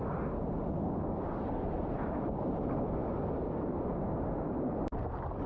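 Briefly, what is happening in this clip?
Steady, muffled rush of wind and churning water buffeting an action camera mounted on a surfboard riding through whitewater.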